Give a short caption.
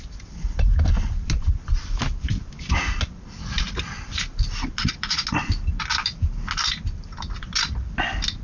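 Small metal parts of a Holley four-barrel carburettor clicking and clinking as they are handled and fitted together on a bench.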